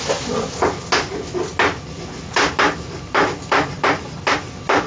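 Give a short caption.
Chalk writing on a blackboard: irregular sharp taps and short scratches as letters are written, coming in quick clusters with short pauses between words.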